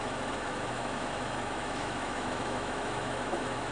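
A steady background hum with a hiss over it, even throughout, with no distinct knocks or calls.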